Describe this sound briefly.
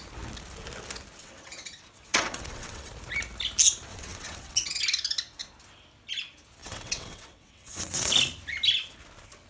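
Budgerigars fluttering in an aviary: several flurries of wing flapping.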